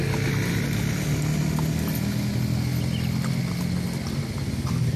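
A steady low engine drone, with faint hoofbeats of horses cantering on a dirt track.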